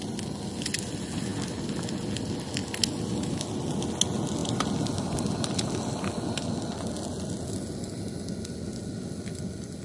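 Corned beef hash with hash browns, then an egg, frying in pans on a camp stove: a steady sizzle with scattered sharp pops. It cuts off abruptly near the end.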